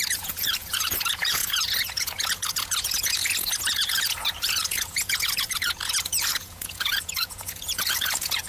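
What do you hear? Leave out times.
Water splashing and pouring: a continuous rush packed with many small irregular splashes.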